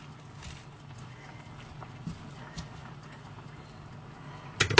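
Wooden spatula working vegetables in a frying pan: a few faint scrapes and clicks over a steady low hum, then two sharp knocks in quick succession near the end as the wooden spatula strikes the pan.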